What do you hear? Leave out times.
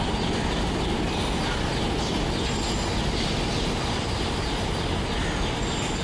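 Steady outdoor background rumble, with faint short bird chirps now and then.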